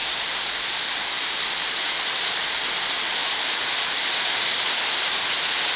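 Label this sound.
thunderstorm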